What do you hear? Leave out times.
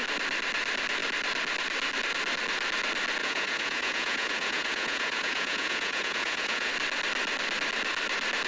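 P-SB7 spirit box sweeping through radio stations, played through a small external Altec Lansing speaker: a steady loud hiss of radio static.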